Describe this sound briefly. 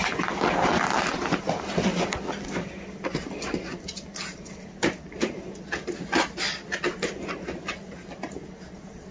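A French Bulldog puppy moving about a small room: scattered light clicks, scuffs and rustles.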